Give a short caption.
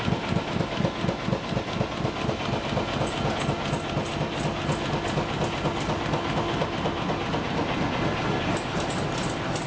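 Dongfang TOPRA AD920 corrugated-board printing machine running at high speed.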